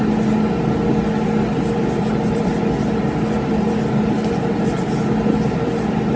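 Marker pen writing on a whiteboard, faint scratchy strokes, over a steady low room hum.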